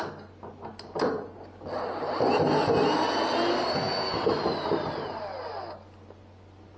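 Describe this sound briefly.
Cordless drill-driver with a size 8 bit unscrewing the screws that hold the plastic washing machine tub together. A brief burst of the driver and a few clicks and knocks as the tool is set on the next screw come first.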